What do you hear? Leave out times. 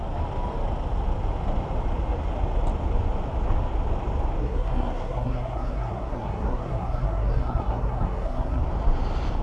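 Busy city street traffic: a steady rumble of cars and buses with a heavy low end.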